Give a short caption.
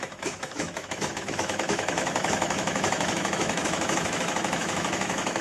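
Domestic sewing machine stitching a seam with a fast, even clatter of the needle, in three runs.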